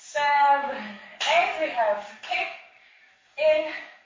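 A woman's voice making drawn-out, pitched call-outs with gliding pitch, with a sharp smack, like a clap, about one and a half seconds in.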